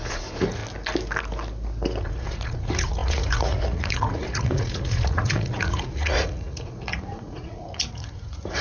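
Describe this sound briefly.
A person chewing and biting a meal of rice, dal and fried vegetables close to the microphone, with many short wet clicks and crunches. A steady low hum runs underneath.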